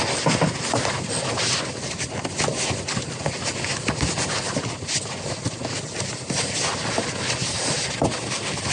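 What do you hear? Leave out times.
Soft rustling and scattered light taps of hands working giant chunky yarn, pulling loops through by hand for back-loop crochet stitches.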